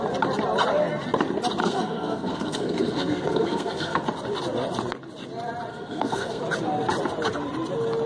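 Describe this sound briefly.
Sharp cracks of a hard frontón ball (pelota dura) hit by gloved hands and striking the concrete wall, coming at irregular intervals through a rally, over the steady chatter of spectators' voices.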